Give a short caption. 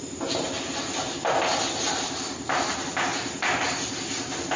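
Chalk writing on a chalkboard.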